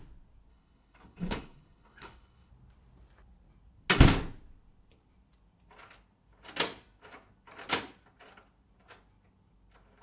Door Open and Close, Lock
Closing, door, Flat, lock, locking, Metal, Opening, unlocking